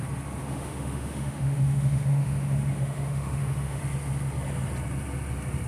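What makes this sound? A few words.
boat engine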